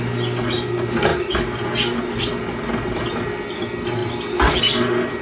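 Tribest Green Star Elite twin-gear juicer running with a steady low hum as its slow gears crush greens pushed down with the plunger, with scattered crackles and squeaks from the crushing. A single sharp knock comes about three-quarters of the way through.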